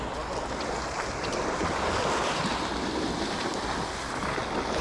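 Small waves washing up onto a sandy beach, with wind buffeting the microphone.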